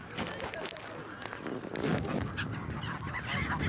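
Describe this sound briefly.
A flock of geese honking: many short calls overlapping without pause.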